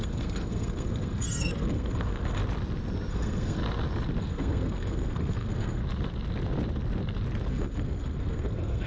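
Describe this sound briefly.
Wind buffeting the microphone of a camera on a bicycle riding a rutted dirt road, a steady low rumble. Small clicks and rattles from the tyres and bike are scattered through it.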